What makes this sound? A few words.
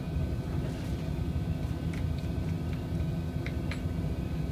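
industrial machinery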